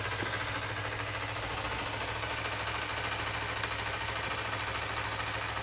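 2007 Kawasaki Ninja 250's parallel-twin engine idling steadily, already warmed up.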